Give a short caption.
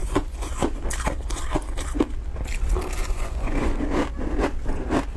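Crunching and biting through a block of shaved ice coated in milk powder, a dense run of crisp cracks and crackles as the ice breaks and is chewed.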